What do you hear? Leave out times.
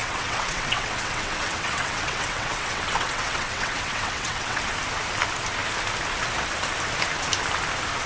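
Steady rain falling in an even hiss, with single drops ticking sharply here and there.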